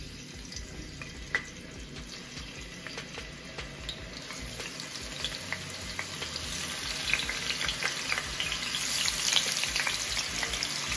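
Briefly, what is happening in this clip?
Thick potato rounds sizzling as they are laid one at a time into hot olive oil in a stainless steel pan to sear. The sizzle builds gradually.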